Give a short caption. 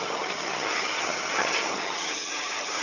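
Cutting torch flame hissing steadily as it cuts an old bearing off a windmill compressor's crankshaft.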